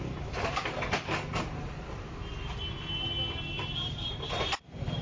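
Busy roadside street ambience: traffic and crowd noise around an open-air food stall. The sound cuts out briefly about four and a half seconds in.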